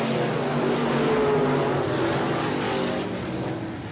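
Dirt-track stock cars racing around the oval at speed, engines running hard; one car passes close by and is loudest about one and a half seconds in, then the sound eases off near the end.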